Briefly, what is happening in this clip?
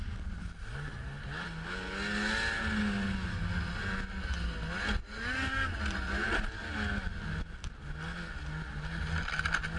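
Ski-Doo XRS snowmobile engine under way across snow.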